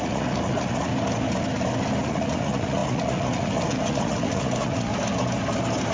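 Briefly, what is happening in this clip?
1956 Chevrolet Bel Air drag car's engine idling loud and steady while the car creeps forward.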